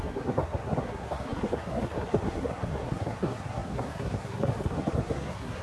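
Wind buffeting the microphone of a moving motorbike, over the low steady hum of its engine, with a dense run of irregular knocks and clatter.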